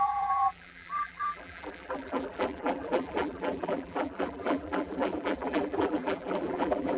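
Steam locomotive whistle sounding one long two-note blast, then two short toots. A steady chuffing follows, about four chuffs a second, rising in level as the engine gets under way.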